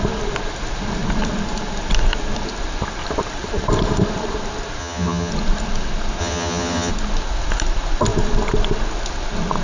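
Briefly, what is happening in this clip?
Water heard underwater: muffled sloshing and gurgling.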